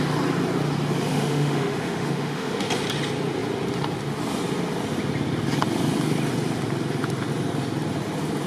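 A steady low motor drone with an even hiss over it, and a few faint ticks.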